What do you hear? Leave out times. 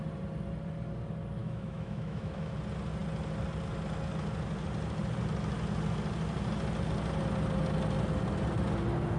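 Yanmar YH6115 rice combine harvester running steadily as it cuts and threshes rice: a diesel engine drone with steady whining tones from the machinery on top.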